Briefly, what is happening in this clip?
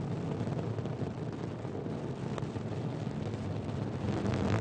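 Ariane 5 rocket roaring at liftoff, its Vulcain core engine and two solid rocket boosters firing.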